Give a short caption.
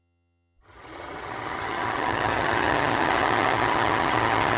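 An engine running steadily, heard in two stretches that each fade in and out.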